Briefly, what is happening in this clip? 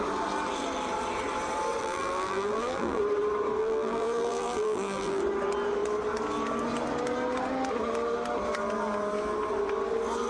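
A pack of Formula 1 cars' turbocharged V6 engines running at reduced pace behind the safety car on a wet track, many engine notes overlapping and sliding up and down in pitch as the cars pass.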